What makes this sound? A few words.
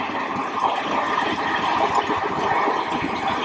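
truck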